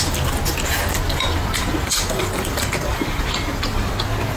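Close-miked eating: about a dozen sharp, crisp clicks scattered irregularly as crunchy vegetables are chewed and chopsticks pick through the bowl, over a faint steady low hum.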